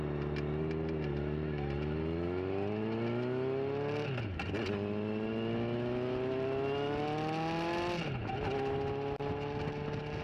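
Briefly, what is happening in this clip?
Suzuki GSX650F's inline-four engine idling steadily.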